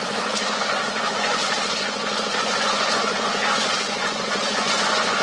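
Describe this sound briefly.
A diesel-engine-driven drum cement mixer runs steadily. The engine's constant note sits under a continuous gritty rattle of gravel, sand and cement tumbling in the turning drum.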